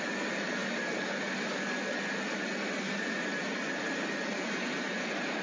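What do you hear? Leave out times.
Large forklift's engine running steadily: a constant, even rushing noise with a faint high whine and no change in pitch.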